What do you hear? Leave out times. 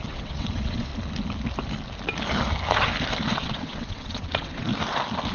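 Thick, nearly dry chicken curry sizzling in a pot as garam masala is stirred in with a flat metal spatula.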